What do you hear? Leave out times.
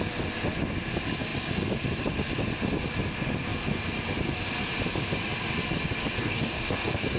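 Steady drone of running injection moulding machinery.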